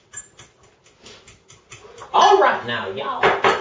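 A fork clicking and scraping against a bowl in a quick, even rhythm of about five strokes a second as a salsa is stirred. About two seconds in, a loud voice breaks in over it.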